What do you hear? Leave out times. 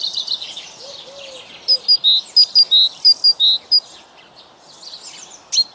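Songbirds singing.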